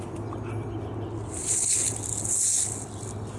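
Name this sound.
leaves rustling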